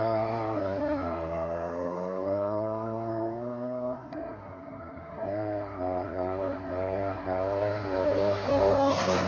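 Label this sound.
scooter engine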